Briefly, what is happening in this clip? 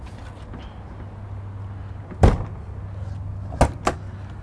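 A heavy pull-out tray rolling shut on its slides into a motorhome's basement storage compartment with a clunk.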